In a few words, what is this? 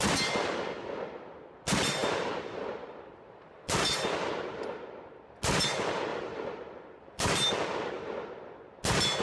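gunshot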